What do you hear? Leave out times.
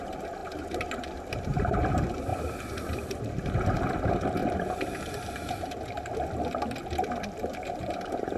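Scuba breathing heard underwater through the camera housing.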